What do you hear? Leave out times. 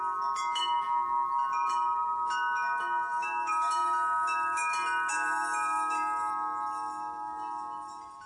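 Metal tube wind chime ringing: its tubes are struck again and again at an uneven pace, each clear bell-like note ringing on and overlapping the next.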